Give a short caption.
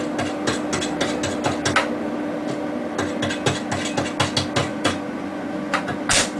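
Homemade unballasted arc welder built from two microwave oven transformers, with a 2 mm welding rod burning an arc on steel.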